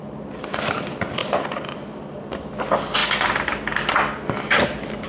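Paperback picture book being handled and its pages turned: paper rustling and crinkling with small clicks, in two spells, the second longer and louder.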